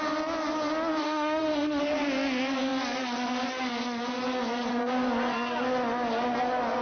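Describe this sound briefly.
Thai drag racing boats' engines running flat out.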